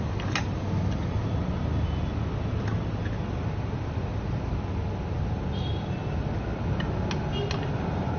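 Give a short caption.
Steady low mechanical rumble in the background, with a few sharp metallic clinks of hand tools against the scooter's transmission cover.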